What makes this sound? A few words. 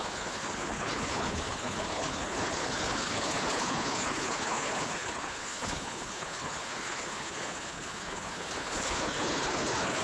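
ocean surf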